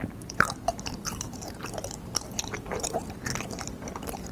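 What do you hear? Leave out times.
Close-miked chewing of fruit yanggaeng, bite-sized balls of sweet bean jelly.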